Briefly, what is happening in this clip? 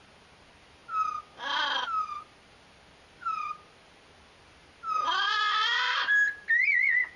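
Blue-fronted amazon parrot whistling a string of short gliding whistles with pauses between them.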